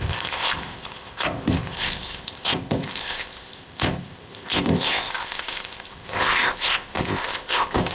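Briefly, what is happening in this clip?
Hands squeezing, stretching and kneading a large lump of glossy slime: irregular sticky crackles and pops as air pockets burst.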